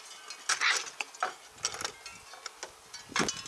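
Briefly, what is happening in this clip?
Puppies jostling a wire exercise pen and a steel food bowl: several sharp metallic clinks and rattles at irregular times.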